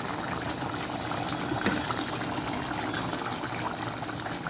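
Chicken curry gravy simmering in a pan: a steady bubbling hiss with faint small pops.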